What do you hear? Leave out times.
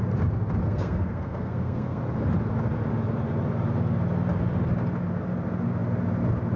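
Vehicle engine and road noise heard from inside the cabin while driving. It is a steady drone whose engine pitch shifts up and down several times.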